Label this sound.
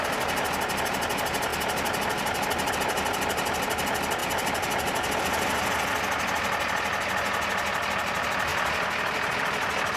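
truck engine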